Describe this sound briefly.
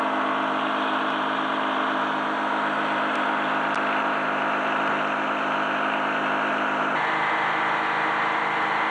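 Antique Frick sawmill running: its power engine and spinning machinery make a loud, steady hum of many fixed tones.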